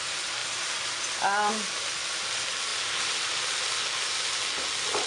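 Sliced beef and vegetables sizzling steadily in a hot wok, just after the meat goes in.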